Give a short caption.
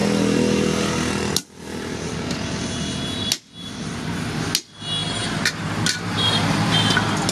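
Hand hammer striking a steel blade on a post anvil.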